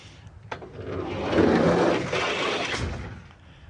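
Seatbelt crash-simulator sled with a belted rider released down its ramp: a click as it lets go, a swelling rolling rumble as it runs down, then a thump about three seconds in as it stops dead, simulating a 7 km/h frontal impact.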